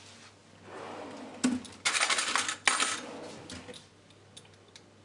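A quick run of bright metallic clinks and rattles lasting a couple of seconds, starting with a sharp click, as small metal utensils are handled and knocked together.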